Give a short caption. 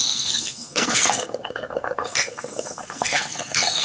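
Sharp clinks and taps of a bong slider being handled and fitted into a glass bong, with scraping between the clinks.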